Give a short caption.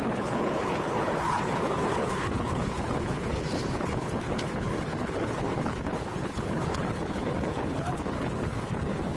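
Steady wind noise buffeting the microphone of a camera on a road bicycle riding at speed.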